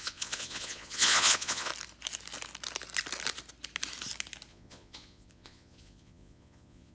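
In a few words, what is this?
card pack wrapper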